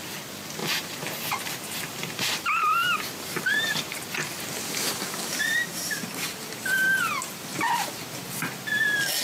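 Young kittens mewing: about six short, high-pitched mews, some rising then falling, among soft rustles and small taps.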